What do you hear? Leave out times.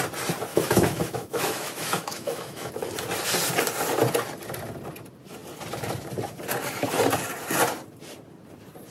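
Cardboard box rustling and scraping in irregular bursts as a person shifts about inside it and pushes hands through its cut-out holes.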